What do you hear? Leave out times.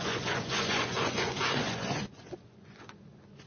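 Bubble wrap crinkling and rustling as it is pulled off a potted plant.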